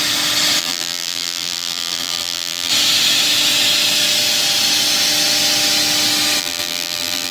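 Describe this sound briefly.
Holztek CNC-2500A horizontal CNC drilling machine running: a loud, steady whirring hiss over a constant hum, with fainter higher whines coming and going, as the drilling head travels along the panel.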